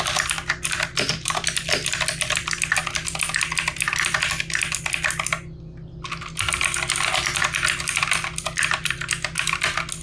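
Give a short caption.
Fast typing on a backlit computer keyboard.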